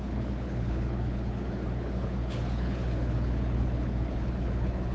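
Parked ice cream truck's engine idling: a steady low hum, with a single faint click about two seconds in.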